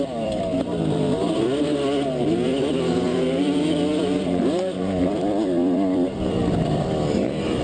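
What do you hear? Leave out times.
Pre-1990 Honda CR250 two-stroke motocross engine revving hard under racing throttle, its pitch climbing and dropping again and again.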